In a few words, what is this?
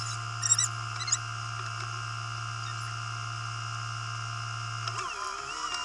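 telehandler engine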